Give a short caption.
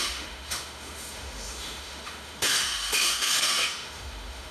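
A loaded barbell with weight plates dropped onto rubber floor mats.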